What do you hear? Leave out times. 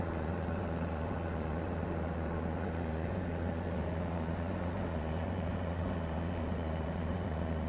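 Small aircraft's engine and propeller droning steadily, heard from inside the cabin: a loud, even, low hum.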